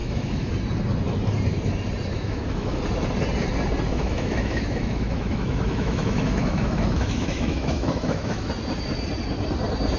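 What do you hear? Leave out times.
A train's cars rolling past with a steady, loud rumble of wheels on rails.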